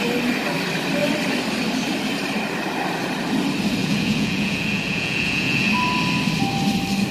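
A train of passenger coaches rolling past close by, with a steady rumble of wheels on rail and a steady high ringing note over it.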